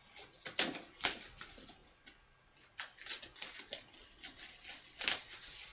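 Plastic shrink-wrap crinkling and tearing as it is pulled off a sealed trading card box, in quick irregular rustles with a few sharper crackles.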